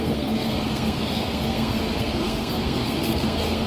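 Kosi Express passenger train rolling slowly out of the station: a steady rumble from the coaches on the track, with a low steady hum running under it.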